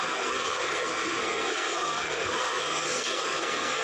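Steady even rushing noise, like a fan or background hiss, with a faint short tick about three seconds in.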